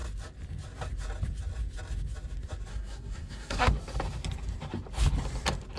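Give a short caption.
Hands working at a dishwasher's drain hose connection underneath the unit: irregular rubbing, scraping and knocking handling noise.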